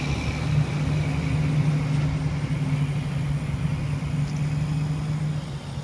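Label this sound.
vehicle engine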